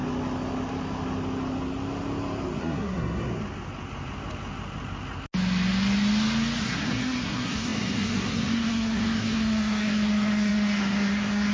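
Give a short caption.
Pickup truck's engine held at high revs as it drives hard across a wet field, the pitch dropping and climbing back a few times.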